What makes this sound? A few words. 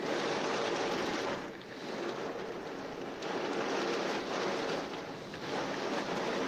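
rain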